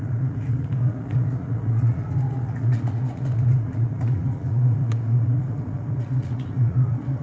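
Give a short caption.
Steady low mechanical hum.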